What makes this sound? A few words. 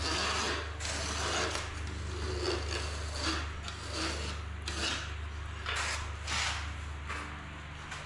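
scraper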